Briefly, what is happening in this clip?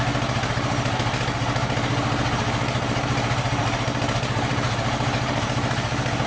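Large 42-inch band sawmill ripping a teak log on its carriage: a steady machine hum with the blade's noise through the wood.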